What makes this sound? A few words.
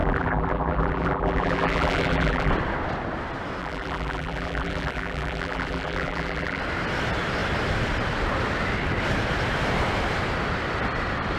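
wind noise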